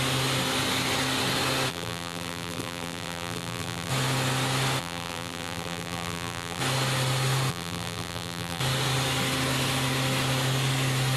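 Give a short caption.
Dual-action sander with fine abrasive running steadily against the varnished cabin side, a constant hum with a hiss over it, matting off the old varnish to key the next coat.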